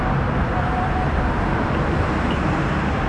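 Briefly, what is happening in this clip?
City street traffic: a steady low engine rumble of passing cars and other vehicles, swelling several times as vehicles go by.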